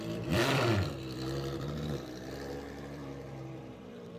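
Ferrari V12 race car engine idling, with one quick rev blip about half a second in: the pitch jumps up and drops straight back with a loud burst, then settles into a steady idle.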